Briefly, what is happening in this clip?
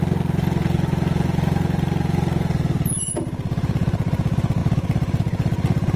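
Motorcycle engine running, picked up close by a camera mounted on the bike.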